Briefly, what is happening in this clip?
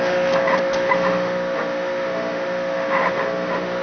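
Steady electrical hum made of several low tones, with a few faint, brief small sounds over it.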